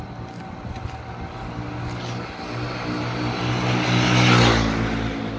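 A motor vehicle passing by on the road. Its engine hum grows louder as it approaches, is loudest about four seconds in, then drops in pitch as it goes past.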